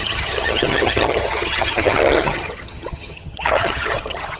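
Hooked bass thrashing at the water's surface beside a kayak, splashing water, with the biggest splash about three and a half seconds in.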